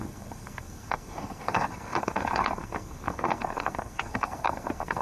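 Hands handling small gear in the boat: irregular clicks and light knocks, with a little rustling about two to three seconds in.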